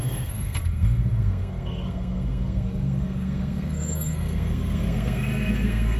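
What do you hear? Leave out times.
Road traffic in slow, congested city traffic: a steady low rumble of vehicle engines idling and creeping, heard from inside a car.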